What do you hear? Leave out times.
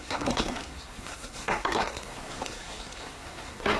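Plaster mould being broken away by hand from a cast plaster form.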